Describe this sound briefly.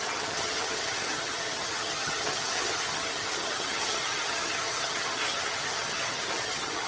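Steam locomotive standing at a platform, giving off a steady hiss of steam.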